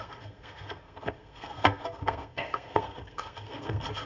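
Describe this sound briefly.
Scattered clicks, light knocks and rubbing of objects being handled at a workbench.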